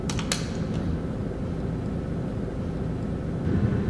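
Metal elevator call button pressed: two quick clicks about half a second in, over a steady low hum.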